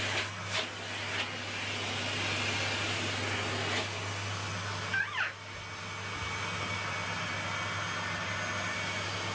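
Henry vacuum cleaner running steadily, a constant motor hum under a rush of air. A few light knocks come in the first half, and a brief squeaky glide in pitch about five seconds in.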